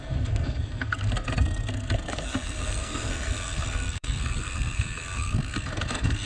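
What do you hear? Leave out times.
A cyclocross bike being ridden over dry, rough ground, its frame and drivetrain rattling and clicking, under a steady low rumble of wind on the microphone.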